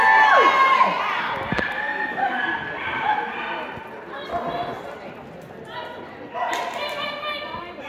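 People calling out in a large, echoing hall, starting with one long drawn-out call and followed by fainter voices. There is a single thud about one and a half seconds in.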